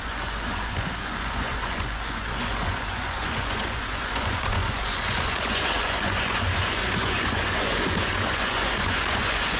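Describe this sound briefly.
HO scale model trains rolling on KATO Unitrack: a steady rattling hiss of metal wheels on rails and track joints.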